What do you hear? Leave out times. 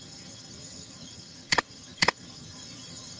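Computer mouse clicking.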